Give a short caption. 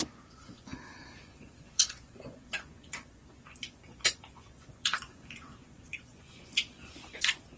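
A person chewing soft slices of smoked salmon close to the microphone: scattered wet mouth clicks and smacks, about a dozen sharp ones spread irregularly, over a faint background.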